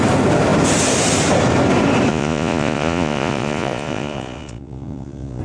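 Italo high-speed train (Alstom AGV) moving along a station platform: a loud, dense rumble with a brief high hiss about half a second in. About four and a half seconds in, the sound drops sharply to a quieter, steady rumble of the carriage interior.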